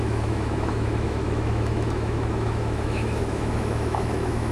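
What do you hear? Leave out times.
Steady low rumble of a car's engine and tyres heard from inside the cabin while it drives along.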